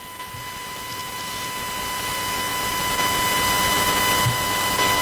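Steady high electrical whine with hiss, growing gradually louder through the pause, with one soft low knock about four and a half seconds in.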